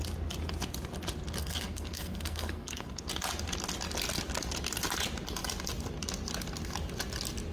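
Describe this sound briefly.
A beagle licking yoghurt off a thin clear plastic lid held in a person's fingers: the flexible plastic crackles and crinkles irregularly under the tongue and hands, with louder spells of crackling now and then.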